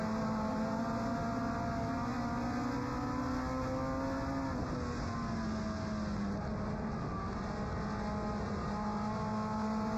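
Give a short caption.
Compact dirt-track race car's engine at racing speed, heard from inside the cabin.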